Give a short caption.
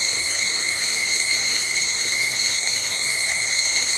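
Night insects' chorus in late summer: a steady, high-pitched ringing drone with several pitches sounding at once.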